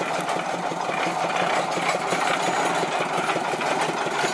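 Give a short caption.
Small engine of a homebuilt cement mixer running steadily, driving the drum.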